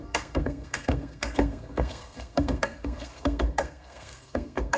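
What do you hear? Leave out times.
Metal potato masher knocking on the bottom of a stainless steel pot while mashing fried onions.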